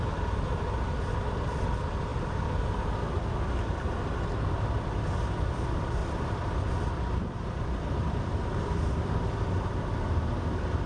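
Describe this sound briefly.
Train noise: a bilevel passenger train passing.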